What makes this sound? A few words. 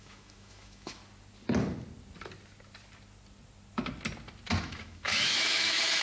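cordless drill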